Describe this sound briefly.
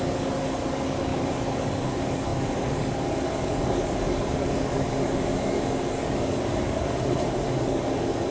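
Steady mechanical hum with a few held tones from a powered-up Star SR-20 CNC Swiss-type automatic lathe, running without any cutting or impact sounds.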